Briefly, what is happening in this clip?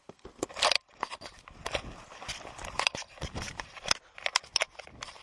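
Handling noise from a body-worn camera being jostled.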